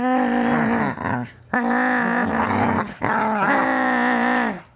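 Young pit bull play-growling while mouthing a hand: three or four long, wavering growls, each a second or more, with short breaks between.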